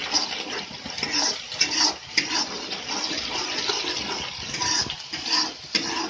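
Chilli and spice paste sizzling in hot oil in a wok, stirred with a metal ladle, with a few sharp clicks of the ladle against the pan.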